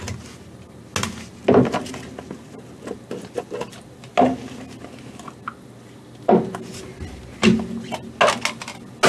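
Hands opening a cardboard trading-card box and handling the cards inside, making a string of about seven irregular sharp taps and knocks.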